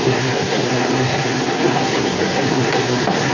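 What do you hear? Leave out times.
Squid, onion and peppers sizzling in a wok over a gas flame as a perforated metal ladle stirs and tosses them.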